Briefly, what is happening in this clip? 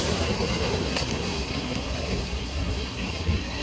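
Train rolling along the track: a steady rumble and hum of wheels on rail, with scattered sharp clicks.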